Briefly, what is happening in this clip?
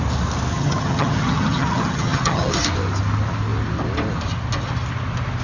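Steady low hum with scattered crackles and a light hiss, as steak cooks on a grill over glowing coals.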